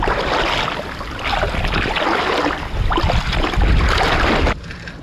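Shallow seawater sloshing and splashing around wading legs in irregular surges, cutting off abruptly near the end.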